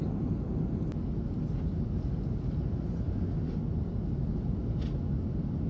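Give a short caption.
Steady low roar of airliner cabin noise aboard an Airbus A330.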